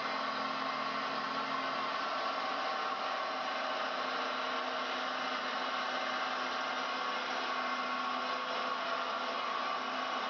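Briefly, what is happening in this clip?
Hydraulic pump of a rebuilt RC Liebherr 956 model excavator running steadily: a constant electric-motor whine over a hiss as the boom and bucket are worked.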